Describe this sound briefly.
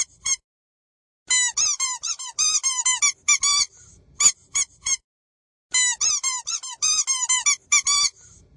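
Squeaky dog toys squeezed over and over.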